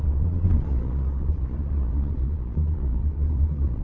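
Road noise heard inside a car's cabin at highway speed: a steady low rumble from tyres on the interstate pavement.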